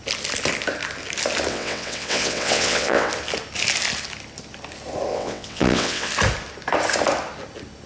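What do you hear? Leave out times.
Bubble wrap and plastic packaging crinkling and rustling in irregular bursts as items are handled and lifted out of a cardboard box.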